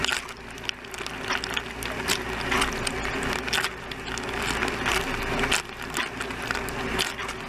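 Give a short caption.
Dishwasher wash cycle heard from inside the tub.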